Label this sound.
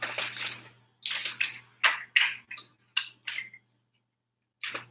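plastic bag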